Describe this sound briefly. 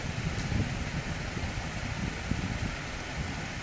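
Steady background noise, an even hiss and low hum with no distinct event.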